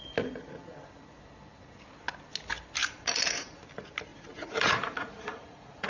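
Scattered small clicks and taps of something being handled, with a short high beep just after the start and the loudest click a little before the five-second mark.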